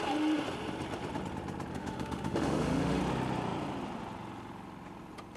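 Portable Predator inverter generator's small gasoline engine running, louder from about two and a half seconds in and easing off gradually toward the end.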